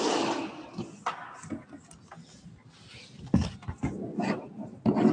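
Rubbing and scraping noises with a few sharp knocks, louder near the end, then cut off suddenly.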